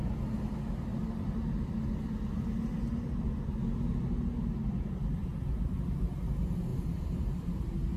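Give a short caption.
Steady low road and engine rumble inside a car moving slowly in freeway traffic.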